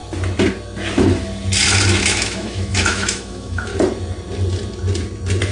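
Crumbly annatto-and-flour mixture tipped and scraped from a plastic bowl into a blender jar: soft rustling with a few light knocks, the loudest rustle about two seconds in.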